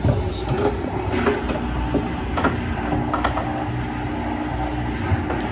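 Fabric rustling and a few light clicks and taps as a garment is worked into the hoop of a computerised embroidery machine. A faint steady hum comes in about halfway through.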